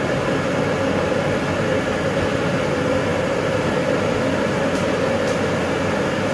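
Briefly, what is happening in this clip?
Steady fan-like hum and hiss of a running kitchen appliance.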